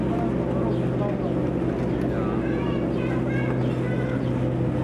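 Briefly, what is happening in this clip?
Indistinct voices of people around, with no clear words, over a steady low hum, and a few light clicks.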